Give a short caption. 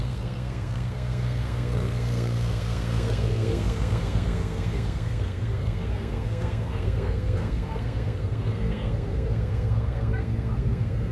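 Open-air football match sound: players' distant shouts and calls over a steady low rumble.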